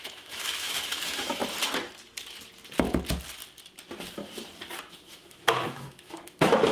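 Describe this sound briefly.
Packing paper and plastic wrap crinkling and rustling as a cast iron Dutch oven is unpacked from a cardboard box.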